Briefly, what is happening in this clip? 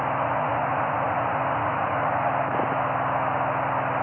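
Steady FM static hiss from a Kenwood TS-790E receiving the AO-92 (Fox-1D) satellite's 145 MHz FM downlink, with no voice on the channel and a low steady buzz underneath.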